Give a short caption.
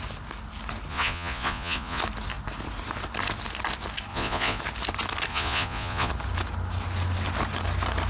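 A wet bar of soap being lathered between rubber-gloved hands, making irregular wet clicks and squelches of soap and foam.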